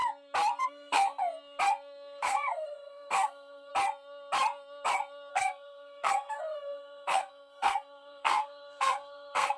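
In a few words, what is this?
dog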